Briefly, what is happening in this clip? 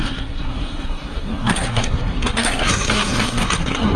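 An electric mountain bike jolting over a dirt trail, with wind buffeting the microphone: a steady low rumble with scattered knocks and rattles.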